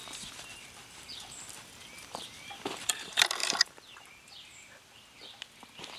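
Rustling and crunching of dry leaves, wood mulch and shrub twigs as a small puppy and the person following it move through a garden bed. The noise swells into a dense burst of crunching for about a second near the middle, with faint high chirps in the background.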